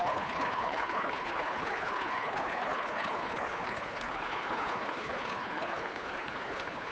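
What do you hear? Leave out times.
A large audience applauding steadily for a long stretch.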